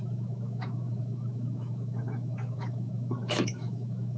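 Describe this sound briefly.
A steady low hum with scattered small taps and rustles of close hand and brush work.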